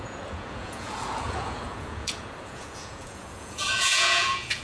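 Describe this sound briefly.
Low, uneven outdoor rumble with a few soft knocks.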